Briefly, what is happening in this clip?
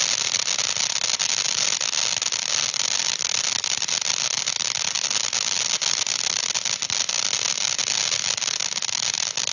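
Black Cat 'Big Cat' ground fountain firework spraying sparks, a steady hissing rush thick with rapid crackling.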